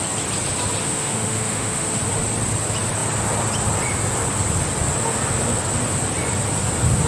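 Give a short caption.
Nature ambience: a steady high insect drone over an even hiss.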